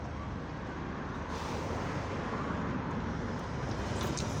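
Double-decker bus engine running steadily at a stop, mixed with street traffic noise.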